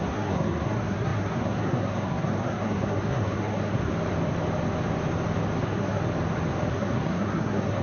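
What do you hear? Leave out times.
Single-engine light aircraft's piston engine and propeller running steadily, heard inside the cockpit as an even, unbroken drone with a low hum.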